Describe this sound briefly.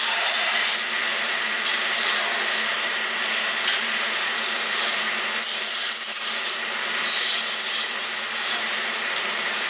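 Band saw running, its blade cutting a curved outline through a thin wooden board.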